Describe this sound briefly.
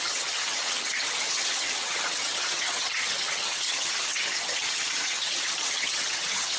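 Soft, steady rain.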